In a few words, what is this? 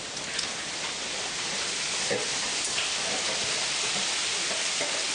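hail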